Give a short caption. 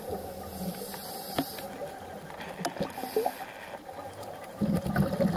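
Scuba regulator breathing underwater.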